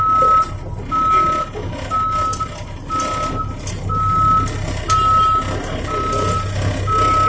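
Truck backup alarm beeping about once a second as the dump truck reverses, over the steady low hum of its engine. The beeps stop about a second before the end.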